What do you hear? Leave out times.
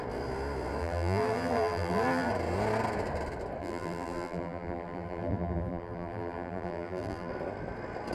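Go-kart engine heard onboard, revving up and dropping off again and again through corners.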